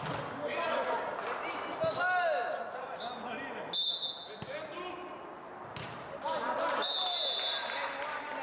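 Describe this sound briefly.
Live sound of a small-sided football match on an indoor artificial pitch.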